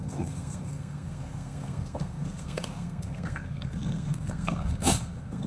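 English bulldog chewing and mouthing a whole raw tomato, with scattered short clicks and smacks; one sharp smack about four and a half seconds in is the loudest sound.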